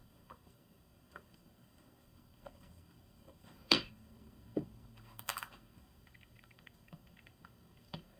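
Anvil-shaped stainless steel pattern weights being set down on a paper pattern over leather. There is a sharp knock about three and a half seconds in and a softer one just under a second later, then a brief paper rustle, with light handling clicks and taps around them.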